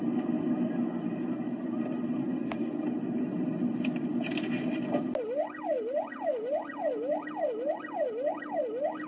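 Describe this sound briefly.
Engine and road noise inside a pursuing police car.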